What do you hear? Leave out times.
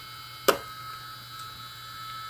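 Malectrics Arduino spot welder firing through handheld probes onto nickel strip on a battery pack.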